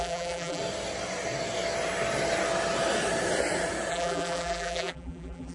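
Deerma cordless stick vacuum running: a steady motor whine over a rush of air, which cuts off suddenly near the end.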